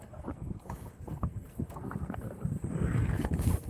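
Wind buffeting the microphone of a camera carried on a moving electric unicycle, an uneven low rumble that grows louder in the last second.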